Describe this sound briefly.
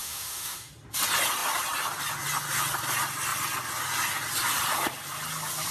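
CNC plasma cutter torch cutting steel plate.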